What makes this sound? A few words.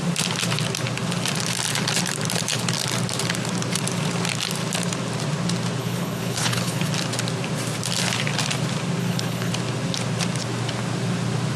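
machine hum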